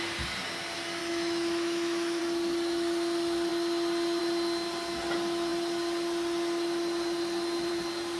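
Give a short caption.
Vacuum cleaner sucking soot out of a flue's cleanout hatch through its hose.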